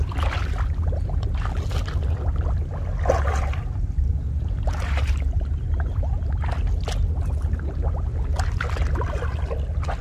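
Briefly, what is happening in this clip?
Water splashing and dripping off a fishing net as it is hauled hand over hand out of shallow muddy water.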